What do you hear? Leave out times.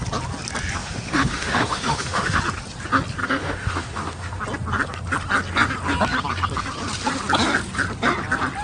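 A flock of mallards and domestic ducks quacking continuously in many short, overlapping calls, with geese honking among them.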